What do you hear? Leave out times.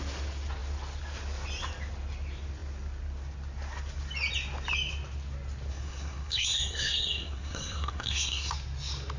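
Birds chirping.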